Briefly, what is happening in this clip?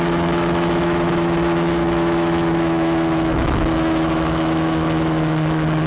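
Motorcycle engine running steadily under load on a climb, over rushing wind noise.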